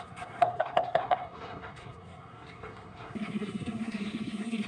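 Steel tamping rod compacting fresh concrete in steel cube moulds: a quick run of about six ringing metal knocks, then softer clatter. A little past halfway a steady, evenly pulsing engine-like hum starts and continues.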